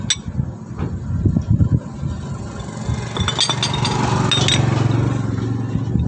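Metal scooter CVT parts, the variator pulley, ramp plate and a wrench, clinking and knocking as they are handled and set down. A steady low engine-like hum swells through the middle and fades near the end.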